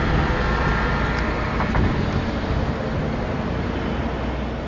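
A train's running noise fading as it moves away, a steady low rumble with a faint high whine over the first two seconds and a single clack about two seconds in.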